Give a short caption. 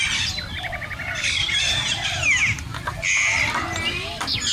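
A chorus of small birds chirping and trilling over one another: quick high calls and fast rattling trills that come and go throughout.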